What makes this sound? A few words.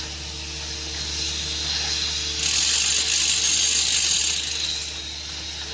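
machinery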